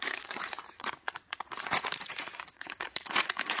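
Clear plastic bags of mounting hardware crinkling and crackling as they are handled, with irregular sharp clicks throughout.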